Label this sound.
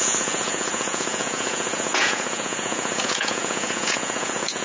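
camp stove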